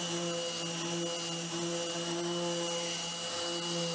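Random orbital sander running steadily, sanding old paint off a wooden chest lid, with a steady hum and a thin high whine over the scrubbing hiss of the pad on the paint.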